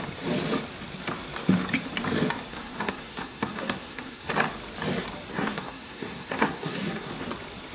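Lego bricks clicking and knocking, an uneven run of small plastic taps as the brick model is handled and its parts moved.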